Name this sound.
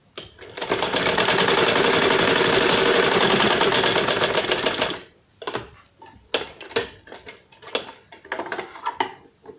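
sewing machine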